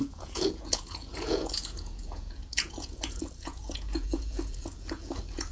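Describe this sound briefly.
Close-miked eating of saucy barbecue pork ribs: wet chewing and biting as meat is pulled off the bone, full of sharp sticky clicks and smacks, with a few louder snaps of biting.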